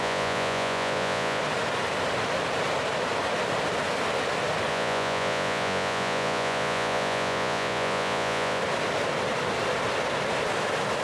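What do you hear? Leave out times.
River whitewater rapids rushing in a steady, loud, even roar.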